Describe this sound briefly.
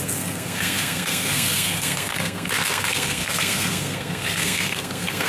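Dry couscous grains pouring from a plastic bag into a ceramic bowl, a steady rustling hiss.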